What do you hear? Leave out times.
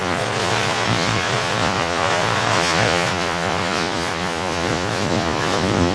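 Sea waves washing over a rocky shoreline, swelling in a few surges, with wind buffeting the microphone.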